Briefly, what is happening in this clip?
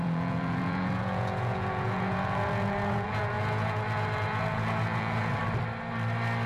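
A Toyota race car's engine heard from inside the cockpit, running loud under load, with its pitch stepping at gear changes a few times.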